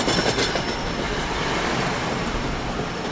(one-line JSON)
{"title": "West Medford, Medford, MA, USA - outbound Lowell commuter rail arrives", "date": "2012-05-17 15:11:00", "description": "The 4:11pm outbound Lowell commuter rail arriving.\nSorry for the slight burst of wind right as the train arrives. I used the H4next to record this and the windscreen that came with it wasn't very good.", "latitude": "42.42", "longitude": "-71.13", "altitude": "12", "timezone": "America/New_York"}